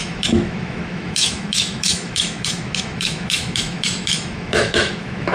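Metal spoon clicking against the side of a plastic mixing bowl while stirring pancake batter, a quick regular beat of about three to four taps a second, with a longer scrape through the batter near the end.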